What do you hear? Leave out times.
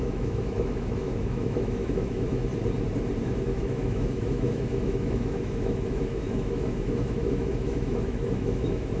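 A car's engine idling with a steady low rumble, heard from inside the stopped car's cabin.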